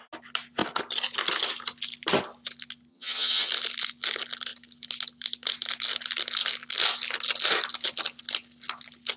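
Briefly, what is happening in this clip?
A trading-card box's wrapping and foil pack being torn open and crinkled by hand.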